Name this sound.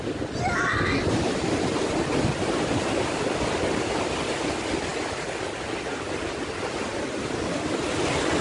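ocean waves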